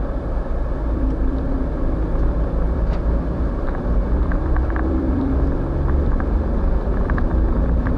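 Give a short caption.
Suzuki Every kei van driving on a snow-covered road, heard from inside the cab: a steady low rumble of engine and tyres, with the engine note rising and falling. A few sharp clicks come through.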